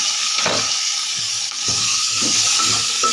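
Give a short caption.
Chopped flat beans (chikkudu kaaya) and green chillies sizzling in hot oil in an aluminium pot, stirred with a wooden spatula that scrapes and taps the pot in quick irregular strokes.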